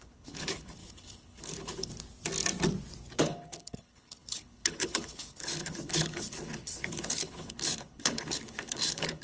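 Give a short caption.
A hand wrench turning the bolts of a makeshift drive shaft puller on an outboard gearcase, drawing the drive shaft out: rapid metallic clicks and clanks in clusters with short pauses.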